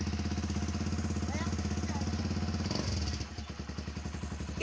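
Kawasaki motorcycle engine running with an even exhaust pulse, dropping to a slower, quieter idle about three seconds in. A horn starts to beep right at the end.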